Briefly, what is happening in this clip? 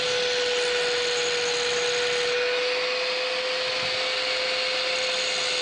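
Hand-held rotary grinder running at full speed, grinding the cut-out edges of a Honda H22 intake manifold while it is ported for airflow. It gives a steady whine whose pitch wavers slightly as the tool is pressed into the work.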